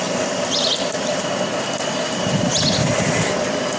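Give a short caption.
A 317 cc stationary Stirling hot-air engine running softly, with a steady hum and light ticking. A few short, high chirps come and go at uneven intervals.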